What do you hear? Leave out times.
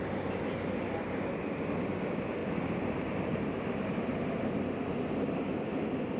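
Tokyu 5000 series electric train running at speed through a subway tunnel, heard from inside the car: a steady rumble of wheels and running noise.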